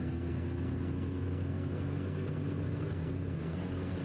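Motorcycle engine running steadily at low, even revs while riding, picked up close by a camera mounted on the bike.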